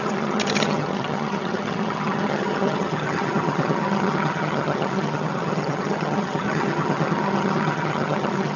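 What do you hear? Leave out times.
Kaman K-MAX K-1200 intermeshing-rotor helicopter flying: the fast, even beating of its two intermeshing rotors over the sound of its turbine engine.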